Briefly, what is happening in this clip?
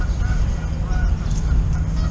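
A flock of geese honking over and over, many short calls following one another, over a steady low rumble.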